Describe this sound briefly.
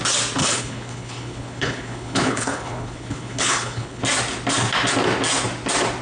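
Hand ratchet clicking in repeated back-and-forth strokes as it backs out the screws holding the Corvette's wheel-well liner.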